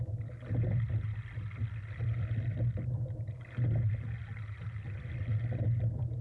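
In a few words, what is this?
rowing boat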